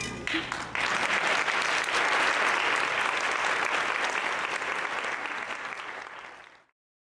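Audience applauding. The clapping starts about half a second in and dies away gradually near the end.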